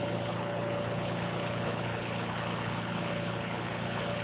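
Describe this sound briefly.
Petrol-engine hot-air balloon inflator fan running steadily at a constant speed, blowing air into the envelope during cold inflation.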